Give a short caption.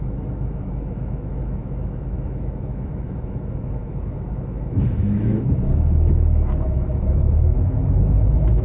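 A car's low engine and cabin rumble while it waits at a red light.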